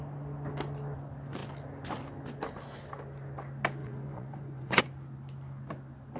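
Folding plastic sawhorses being unfolded and set down on gravel: a string of sharp clicks and knocks, the loudest about five seconds in, over a steady low hum.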